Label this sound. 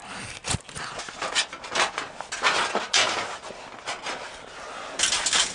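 hatchet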